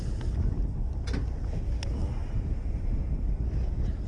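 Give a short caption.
Wind buffeting the microphone over the steady low rumble of a charter fishing boat's engine.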